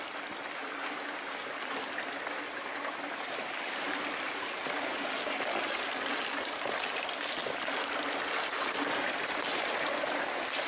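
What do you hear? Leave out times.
Theatre audience applauding softly: a dense patter of many hands clapping that grows slowly louder.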